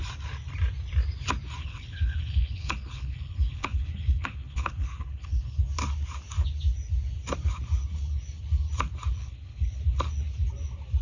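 Kitchen knife slicing red chillies on a thick round wooden chopping block: a dozen or so sharp knocks of the blade on the wood, unevenly spaced about once a second, over a steady low rumble.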